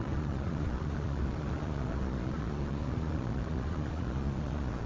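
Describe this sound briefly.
Steady rushing and splashing of a hot spring pool's churning water, with arching water jets pouring into it.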